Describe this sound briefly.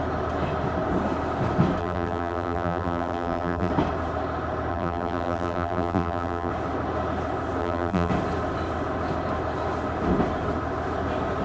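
Cabin running sound of a KiHa 110 series diesel railcar: the DMF14HZ diesel engine runs steadily under way.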